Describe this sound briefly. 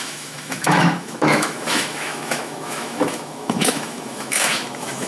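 Handling noise of a hand-held camera being carried through a house: irregular knocks, clicks and bumps.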